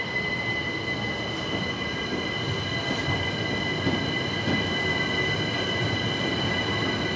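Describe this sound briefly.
Two coupled London Overground Class 378 Electrostar electric multiple units running past a station platform: a steady rumble of wheels on rail with a high whine of several steady tones, and a fainter tone slowly falling in pitch.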